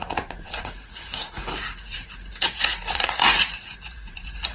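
Paper rustling as a picture book's page is handled and turned, with one sharp paper snap about three and a half seconds in.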